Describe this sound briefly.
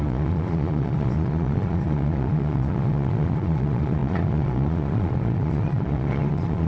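Steady cabin noise of an Airbus A350-900 descending on approach with flaps extended: the drone of its Rolls-Royce Trent XWB engines and rushing airflow, heard from a seat over the wing, with the low hum strongest and the level unchanging.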